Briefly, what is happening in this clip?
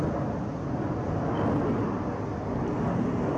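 Jet engine rumble of a four-engine Boeing 747-8 passing low overhead on approach.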